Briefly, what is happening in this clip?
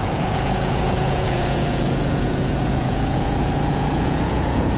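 Go-kart motor running under the driver's seat at speed, its pitch rising and falling slowly with the throttle through the corners, over a steady rush of wind and track noise.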